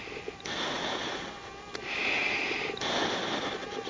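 A fighter pilot breathing through an oxygen-mask microphone: hissing breaths in and out alternate about once a second in a steady rhythm.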